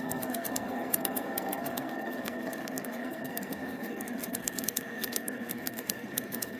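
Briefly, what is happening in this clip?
Flexcut detail knife paring small shavings from a basswood block.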